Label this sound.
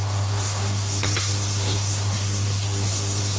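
water spray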